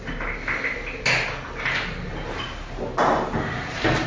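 Burpees on a hard floor: hands and feet landing with sharp thuds, a loud one about a second in and another about three seconds in, then a lighter knock near the end.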